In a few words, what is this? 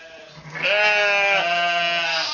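bleating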